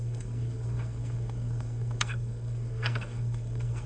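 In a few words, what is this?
clicks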